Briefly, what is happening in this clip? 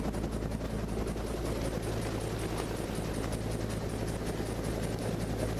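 Helicopter running on the ground after landing with its rotors turning, heard from inside the open cabin: a steady, unchanging drone with a low hum and a fast flutter.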